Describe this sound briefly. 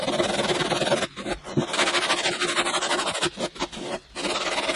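Hand sanding the nose of a foam paddleboard with a sanding block: long scratchy strokes of abrasive on foam, broken by a few short pauses.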